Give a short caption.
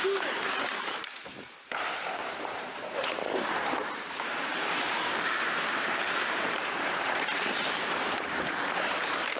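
Ice skate blades carving and scraping on the rink ice, with sharp clicks of hockey sticks striking the puck and each other.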